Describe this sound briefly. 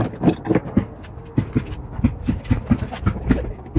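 Irregular clicks, knocks and light rattles of hands and a screwdriver working on an outboard motor's wiring connectors and control box as it is disconnected from the boat.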